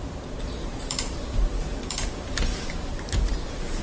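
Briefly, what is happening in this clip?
Scattered clicks of a computer keyboard and mouse, about eight in all, some in quick pairs, over a faint low hum.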